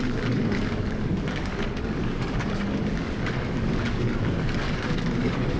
Kunsthistorisches Museum, Wien - parket, first floor, left wing